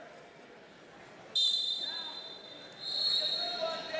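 A referee's whistle blown twice: a sudden, high, steady blast about one and a half seconds in that dies away, then a longer blast from about three seconds in. Voices in the gym sit underneath.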